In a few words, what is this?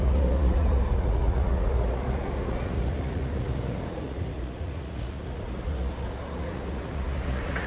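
car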